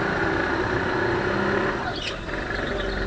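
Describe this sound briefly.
Sodi GT5R kart's 200 cc Honda single-cylinder four-stroke engine, heard from on board, its pitch rising and falling as it accelerates out of and lifts into corners.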